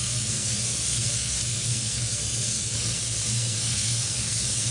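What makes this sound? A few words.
griddle sizzle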